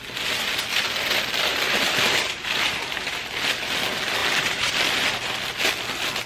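Tissue paper crinkling and rustling continuously as it is handled and pulled out of a gift box.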